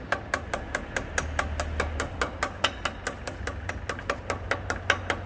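Rapid, even metallic tapping, about five strikes a second, each with a short ring, over a steady low hum; it stops at the end.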